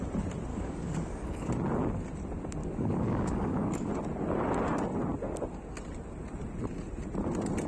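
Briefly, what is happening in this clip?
Steady rush of wind on the microphone and tyre noise from an electric bike being ridden, with several louder gusts in the first part.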